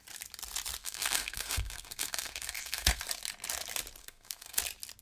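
Silver foil wrapper of a Topps baseball card pack being torn open and crinkled by hand, a continuous crackling with a couple of low knocks in the middle.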